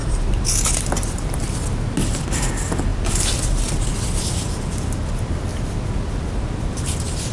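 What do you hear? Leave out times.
Scissors snipping lengths of cloth binding tape off a roll, with light rustling as the tape is handled: a few short, faint snips.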